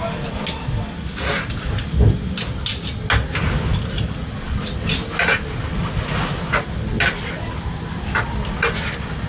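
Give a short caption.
Utensils clinking and scraping against a metal pan as pancit noodles are tossed and mixed, in irregular sharp clicks over a steady low rumble.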